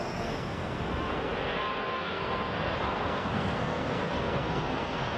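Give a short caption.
Airbus A321 twin-jet departing overhead at climb power, its engine noise sweeping in pitch as it passes.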